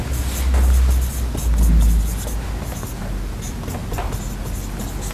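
Felt-tip marker writing on a whiteboard in a run of short scratching strokes, with a low rumble swelling about one and two seconds in.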